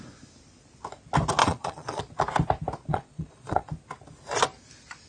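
Plastic clicks and clatter of a cassette tape and its clear plastic case being handled at an open cassette recorder, a quick irregular run of knocks from about a second in until about four and a half seconds in.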